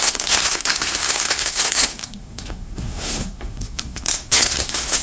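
Plastic shrink-wrap film crinkling as it is torn and peeled off a wrapped item, busy for about two seconds, then a few light rustles and taps as the pieces are handled.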